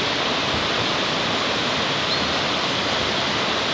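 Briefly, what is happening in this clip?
Shallow stream water rushing steadily over a rocky riffle.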